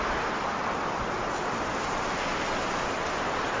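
Steady, soft wash of ocean-wave ambience.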